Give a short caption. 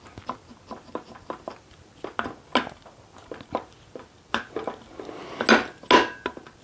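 Small metal clicks and taps of hand tools working on a Porsche 356 transaxle's aluminium case and cover plate.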